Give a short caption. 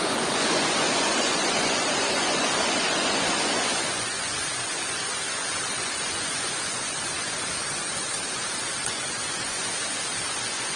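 Steady rushing of a waterfall.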